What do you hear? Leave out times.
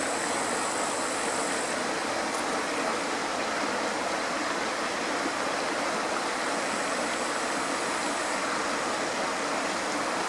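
Steady rushing noise like running water.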